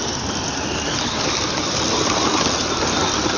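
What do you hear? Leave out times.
Electric RC rally car's brushless motor running with a high whine, over the gritty hiss of its tyres sliding and spraying loose dirt.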